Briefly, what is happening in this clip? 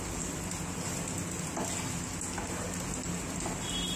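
Besan (gram flour) batter sizzling steadily in mustard oil in a non-stick frying pan over a high gas flame as it cooks and thickens. A spatula stirring it gives a few light clicks against the pan.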